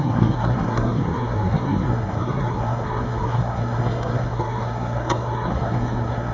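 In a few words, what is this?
electric train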